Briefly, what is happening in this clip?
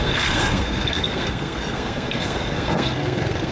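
Onboard sound of a Ninja kart racing: its small engine running hard with wind noise, a steady high whine and occasional knocks from the chassis.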